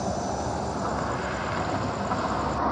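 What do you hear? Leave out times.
Passing road traffic: an even rush of car tyre and engine noise that slowly grows louder.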